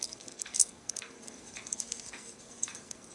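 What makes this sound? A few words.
wig beads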